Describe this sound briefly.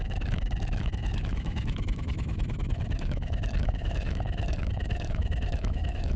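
Close-miked ASMR 'helicopter' trigger.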